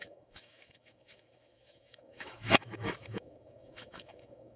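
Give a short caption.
Fingers pressing and smoothing soft clay into the compartments of a clear plastic tray: sticky crackles and sharp clicks scattered throughout.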